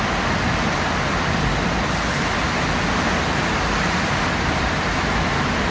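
Steady road noise of a car driving through a road tunnel, heard from inside the cabin: a constant low rumble of tyres and engine with no distinct events.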